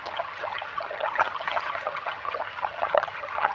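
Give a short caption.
Tap water running into a sink and splashing over hands being washed under the stream, a steady patter of small splashes.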